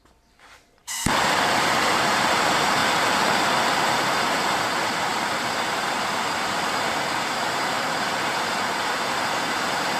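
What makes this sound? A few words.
blowtorch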